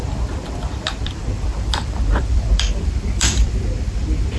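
Small, sharp metallic clicks and ticks, about seven scattered ones with the loudest about three seconds in, from an Allen key and the metal clamp parts as the bar clamp of a unicycle T-bar handle is fitted and nipped up.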